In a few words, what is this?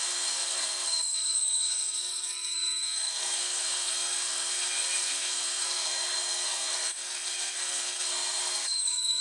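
table saw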